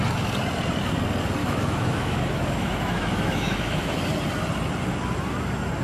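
Steady rumble of distant road traffic, with faint rising and falling tones from passing engines.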